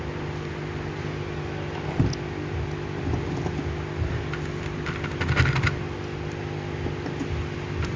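A steady low electrical hum, with light clicks and rattles over it: one about two seconds in and a short cluster a little past the middle.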